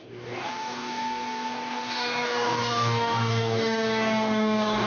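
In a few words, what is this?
router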